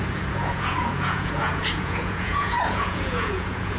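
A wolf-like canine whimpering in rough play, with one soft falling whine about three seconds in.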